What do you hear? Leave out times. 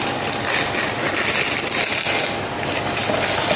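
Clear plastic wrapping crinkling and crackling as it is handled and pulled from a new filter's cardboard box.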